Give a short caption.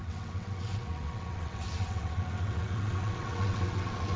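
CSX diesel locomotives hauling an autorack freight train approach and pass, their engine drone growing steadily louder. In the last part the autorack cars roll by with a loud rumble of wheels on rail, with a few sharp clicks.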